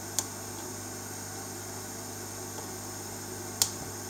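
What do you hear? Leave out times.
Cutters snipping the excess leads of newly soldered capacitors on a switching power-supply circuit board.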